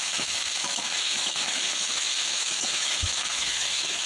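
Sliced potatoes sizzling in hot oil in an iron wok, stirred and scraped with a steel spatula. Two brief low thumps come near the end.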